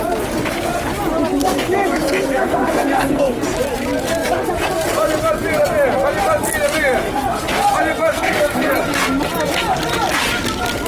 Souk de Bou Selsla, La Marsa, Tunisie - Balade entre les stands
Walk along the market